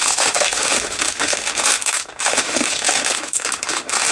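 Plastic snack packaging being crinkled and handled, an irregular run of crackles throughout.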